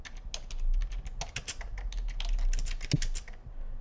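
Typing on a computer keyboard: a quick, uneven run of key clicks that stops near the end.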